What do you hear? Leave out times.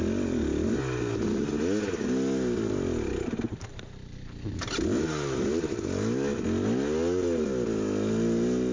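KTM 300 XC two-stroke dirt bike engine revving up and down without a break as it is ridden over rough trail.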